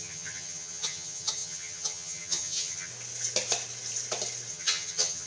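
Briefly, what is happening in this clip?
A red spatula stirring and scraping in a red cooking pot of rice on the stove.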